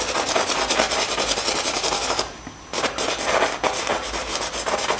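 A stick of black drawing medium scratching and rubbing across a textured canvas in quick short strokes as a figure is shaded in, with a brief pause about two and a half seconds in.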